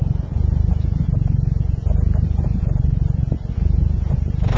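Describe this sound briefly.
Domestic cat purring, picked up with the camera's microphone pressed into its fur.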